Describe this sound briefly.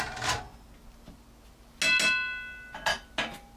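Kitchen clatter.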